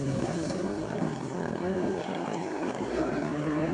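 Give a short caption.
Several dirt-track racing motorcycles running hard together, the engine pitch rising and falling over and over as the bikes accelerate through the turns and pass by.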